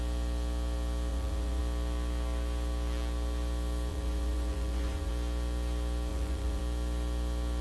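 Steady electrical mains hum with a row of overtones on the chamber's microphone feed, and two faint, brief noises about two and a half and four and a half seconds in.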